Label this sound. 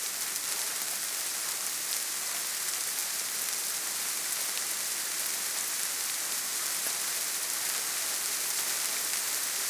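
hiss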